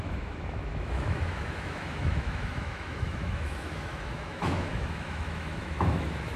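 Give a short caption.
Steady low rumble of outdoor city background noise, with a few short knocks along the way.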